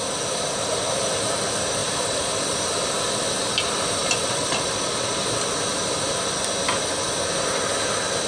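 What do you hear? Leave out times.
Gas camp-stove burner hissing steadily.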